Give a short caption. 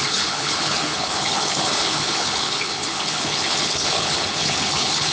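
Water spraying from a handheld grooming-tub sprayer, rinsing a standard poodle's wet coat, a steady soft hiss.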